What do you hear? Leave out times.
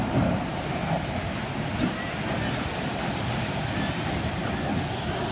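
Distant jet aircraft passing overhead.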